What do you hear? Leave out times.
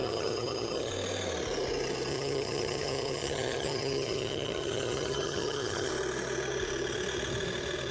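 Engine-sound simulator on a homemade RC tractor, its small speaker playing a tractor engine running steadily.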